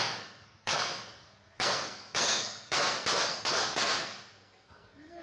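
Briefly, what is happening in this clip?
Pistol fired in a rapid string of about a dozen shots, many in quick pairs, each crack trailing into a long echo.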